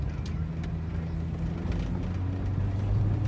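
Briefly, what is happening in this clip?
Steady engine and road noise inside a moving car's cabin.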